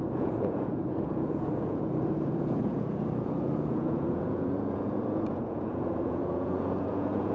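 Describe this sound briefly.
Motorcycle engine under way, its note rising in a series of short climbs, falling away.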